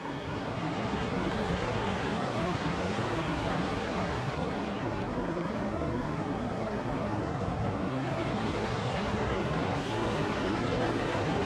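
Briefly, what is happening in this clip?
Small mountain creek rushing and splashing over boulders and little cascades close by, a steady loud rush of water. Its tone shifts slightly a few times.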